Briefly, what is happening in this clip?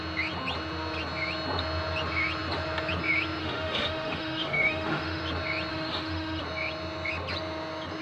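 FDM 3D printer printing, its stepper motors whining in shifting tones as the print head darts back and forth laying down infill, with short falling chirps at each quick move.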